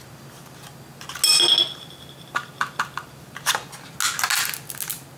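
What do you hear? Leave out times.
Chocolate candies being popped out of a thin clear plastic mold and set down on a ceramic plate: scattered crinkly clicks and cracks of the plastic, and a few louder clinks on the plate with a brief ring.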